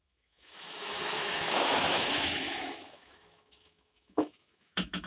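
Crisp fried snacks pouring out of a tipped deep-fryer basket: a dry rushing rattle that swells to a peak about one and a half seconds in and fades out a second later. A few light knocks follow near the end.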